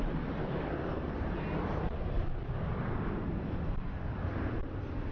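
A Boeing 737 airliner's jet engines running loudly as it rolls along the runway: a steady, deep, noisy roar with no clear whine.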